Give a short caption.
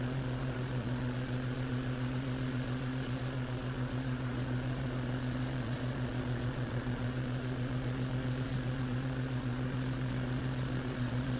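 Airbrush spraying paint with a steady airy hiss that swells and fades at times, over the steady low hum of its air compressor running.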